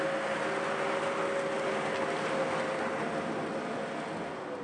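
4x4 SUV engine running at steady high revs as it drives through mud, with a constant whine over a rushing noise; the sound fades gradually and the pitch drops slightly near the end as the vehicle pulls away.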